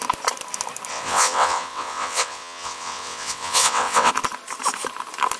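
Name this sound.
wiring work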